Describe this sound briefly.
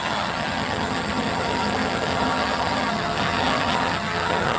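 Quadcopter drone's motors and propellers whirring steadily, the pitch wavering as the motors adjust speed during the descent onto the landing pad.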